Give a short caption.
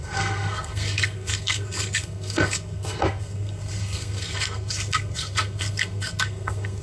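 Gloved hands kneading and squeezing minced veal mixed with chopped onion and spices in a plastic bowl: a run of small irregular squishes and crackles.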